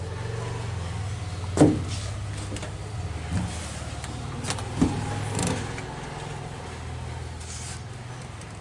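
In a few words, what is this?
vehicle engine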